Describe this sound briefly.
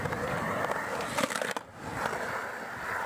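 Skateboard wheels rolling on the concrete of a bowl, a continuous rumble that rises and falls as the skater carves the transitions.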